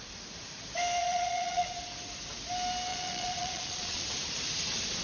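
Steam locomotive whistle blowing twice: a short blast about a second in, then a longer one just under two seconds later. A hiss of steam grows louder underneath.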